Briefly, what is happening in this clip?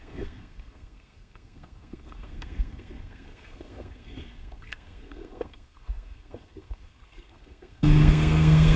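Yamaha WaveRunner FX HO jet ski running at speed: a loud, steady engine drone over rushing water and wind.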